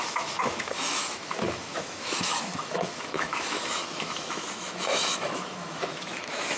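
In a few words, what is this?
puppy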